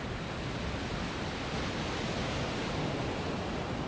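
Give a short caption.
Rushing, churning water of machine-made waves in an artificial surf pool, with wind buffeting the microphone.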